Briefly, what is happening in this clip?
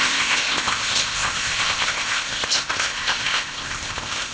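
Lettuce sizzling in hot oil in a wok while a wooden spatula stirs and tosses it, with a steady hiss and sharp knocks and scrapes of the spatula against the wok.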